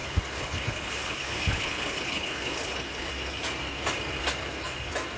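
Steady low engine hum of a vehicle running, over general street noise, with a few faint scattered clicks.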